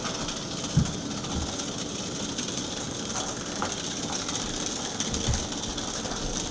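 Hexbug Nano vibrating robot bug toys buzzing and rattling as they skitter over a hard floor. Two short low thumps come about a second in and again about five and a half seconds in.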